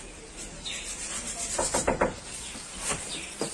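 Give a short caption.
Soft irregular scuffs and rubbing noises over a steady outdoor hiss.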